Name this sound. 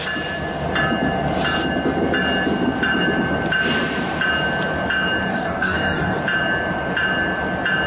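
locomotive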